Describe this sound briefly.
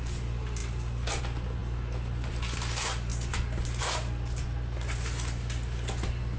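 Baseball cards and pack wrappers being handled: irregular short snaps and swishes of cards, about a dozen scattered through the stretch, over a steady low hum.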